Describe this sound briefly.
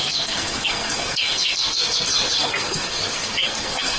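Small aviary birds chirping: scattered short, high chirps.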